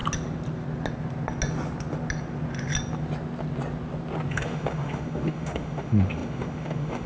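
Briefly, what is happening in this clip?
A person chewing and biting food close to a clip-on microphone, with scattered small clicks from chopsticks and dishes over a steady low hum.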